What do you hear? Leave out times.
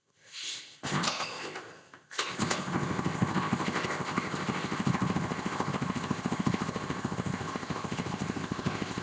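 Small 79cc 3-horsepower single-cylinder OHV go-kart engine being recoil-started.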